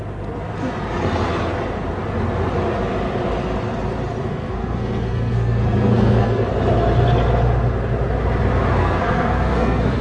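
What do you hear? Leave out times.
Peugeot 505 station wagon driving past, engine running and tyres on the road.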